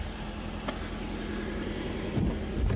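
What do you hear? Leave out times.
A car's front door being unlatched and swung open.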